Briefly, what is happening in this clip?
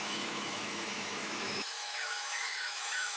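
Band saw ripping a long wooden board lengthwise: steady cutting noise that swells and eases as the board is fed through, with a higher whine coming and going.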